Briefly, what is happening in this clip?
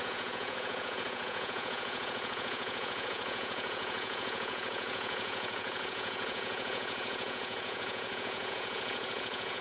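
Yamaha Majesty YP400 scooter's single-cylinder four-stroke engine idling steadily just after being started.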